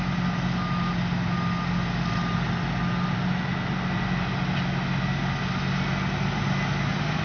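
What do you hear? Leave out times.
Diesel engine of a Caterpillar 140G motor grader running steadily under load, while a backup alarm beeps in repeated runs with short pauses, as the grader backs up.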